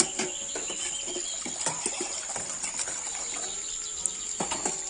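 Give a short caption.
Plates and metal bowls clinking as they are washed and stacked, over a steady high insect drone and bird chirps.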